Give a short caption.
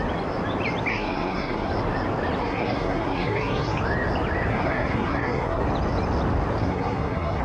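Birds chirping and calling in many short, quick notes over a steady background hiss of outdoor ambience.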